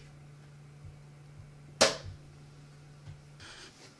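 Plastic lid of a PhoneSoap UV phone sanitizer snapping shut with a single sharp click about halfway through, over a faint steady low hum that stops near the end.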